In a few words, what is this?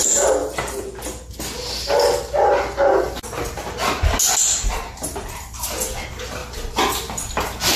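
dog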